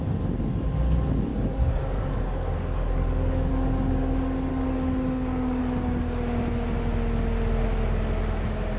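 Range Rover Sport running slowly off-road, heard from inside the cabin: a steady engine and cooling-fan drone over a low rumble, its pitch sinking slightly in the second half.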